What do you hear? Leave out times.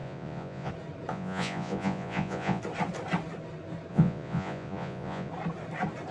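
Spoon stirring thick cornbread batter in a mixing bowl, scraping and tapping against the bowl in quick, irregular strokes, with stiff, not-quite-soft butter being worked in.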